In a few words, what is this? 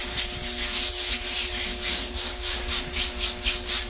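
hand rubbing skin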